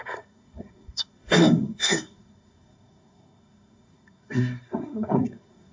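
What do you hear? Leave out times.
A person clearing their throat and coughing.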